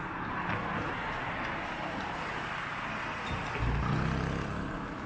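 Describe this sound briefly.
Street traffic noise with vehicles passing.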